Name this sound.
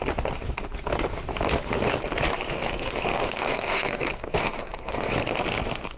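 paper bag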